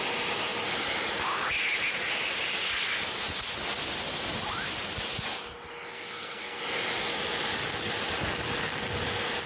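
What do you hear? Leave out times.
Hoover vacuum cleaner running steadily with a constant motor whine as it picks up scattered debris from a rug.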